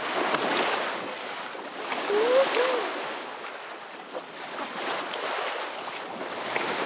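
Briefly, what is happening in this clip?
Sea water rushing and splashing around a sailboat under way.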